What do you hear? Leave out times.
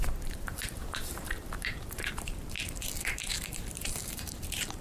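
Pomeranian biting and chewing dried vegetable chips, a run of many quick crisp crunches.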